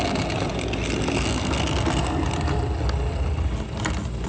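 HO scale model train running on the layout track: a steady whirring rumble of motor and wheels, with a couple of sharp clicks near the end.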